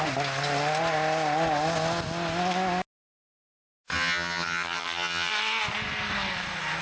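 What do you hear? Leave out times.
Rally cars accelerating hard on a tarmac stage, engines revving and changing pitch repeatedly as they shift gears and brake for corners.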